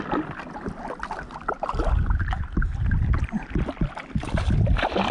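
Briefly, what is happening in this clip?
Water splashing and sloshing as a hooked rainbow trout thrashes at the surface, mixed with scattered sharp knocks and clicks. The splashes come in uneven surges.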